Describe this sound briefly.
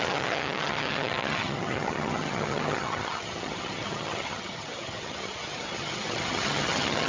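Small ocean waves breaking and washing up a sandy beach.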